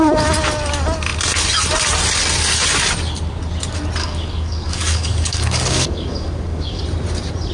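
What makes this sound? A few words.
plant rustling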